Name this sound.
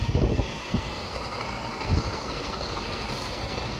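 air brake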